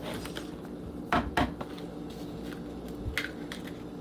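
An egg knocked twice against the rim of a small bowl to crack it open: two sharp taps in quick succession, then a lighter click, over a faint steady hum.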